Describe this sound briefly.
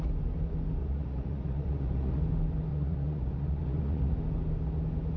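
Steady engine drone and road rumble inside the cab of a one-ton refrigerated box truck cruising on an expressway.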